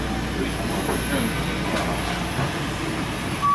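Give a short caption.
Steady machinery rumble of an airport apron beside a parked regional jet, with a faint high whine and scattered small clicks.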